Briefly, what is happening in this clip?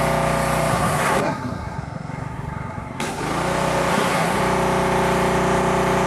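Pressure washer running steadily with the hiss of its high-pressure spray jet blasting a transmission case.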